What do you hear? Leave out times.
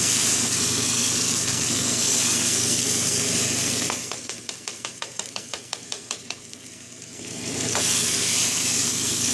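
Vegetable fried rice sizzling and being stirred in a hot wok, a steady hiss over a low hum.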